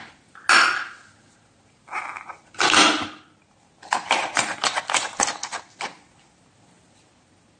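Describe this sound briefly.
Clear slime squished and pressed by hand in a glass dish.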